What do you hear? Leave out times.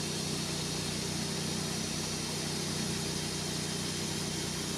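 Band sawmill running steadily under load as its band blade cuts a slab from a tulip poplar log.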